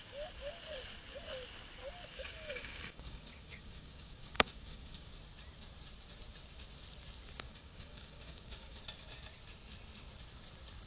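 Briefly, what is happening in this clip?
Field irrigation sprinklers spraying water: a faint, steady patter of droplets with rapid fine ticking, and two sharper clicks.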